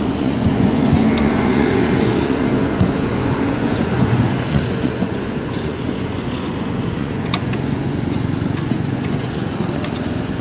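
Wind rushing over a phone's microphone on a moving bicycle, with road noise and small rattling clicks. A motor vehicle's engine hum is heard over it in the first half, fading later.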